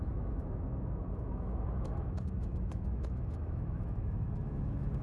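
A deep, steady rumble with scattered sharp clicks and taps over it, from a sound-design soundtrack.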